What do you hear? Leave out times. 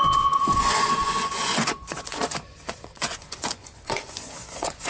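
Packing tape on a cardboard mailing box being slit with a hawkbill knife and ripped open.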